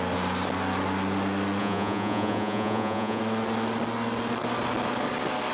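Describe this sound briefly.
Race car engine heard from inside the stripped cockpit under sustained throttle, its note climbing slowly for a long stretch.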